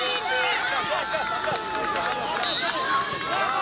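Many high-pitched voices shouting and calling over one another without pause, players and spectators at a children's football match.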